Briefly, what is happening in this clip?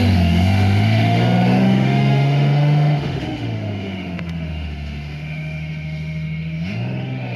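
Twin-turbo Nissan 350Z's V6 engine being driven hard, revving up and dropping back over and over as it accelerates and lifts off.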